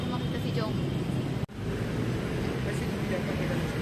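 Steady low rumble of outdoor background noise, with a momentary break in the sound about one and a half seconds in.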